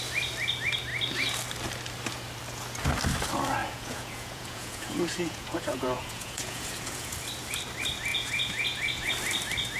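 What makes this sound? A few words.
bird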